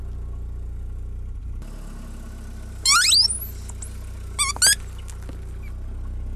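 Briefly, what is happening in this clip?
Car tyre slowly rolling over a packet of round crackers and crunching them, over the low hum of the car's engine.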